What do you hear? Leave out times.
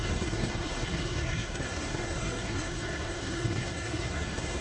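Ultrasport 496 ultralight helicopter running at flight power, engine and main rotor making a steady drone with a rapid low beat, as it lifts off and holds a low hover.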